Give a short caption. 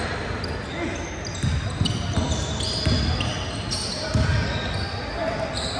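Basketball dribbled and bouncing on the hardwood floor of a large gym during a game, under indistinct shouts and chatter from players and spectators.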